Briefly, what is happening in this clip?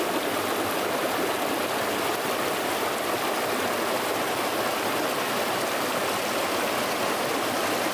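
Creek water rushing and splashing over rocks in small cascades, a steady, unbroken rush.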